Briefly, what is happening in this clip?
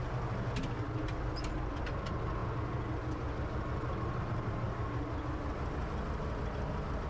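Universal U650 tractor's diesel engine running, heard from inside the cab.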